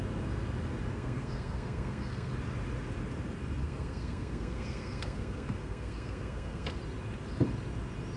It is a hot blue sunny Sunday 27 degC. People relax in the heat, taking it easy in their gardens. Traffic is light. I am in the attic in a creaky chair. The skylight is wide open, grateful for the small breeze, as gangs of young swifts rocket past, super fast, very close, screaming across the tiles, through gaps between houses and then high into the air, wind rushing though their wing feathers. Am envious, it looks and sounds fantastic fun. Later a goldfinch sings a little from the old TV aerial and distant pigeons coo.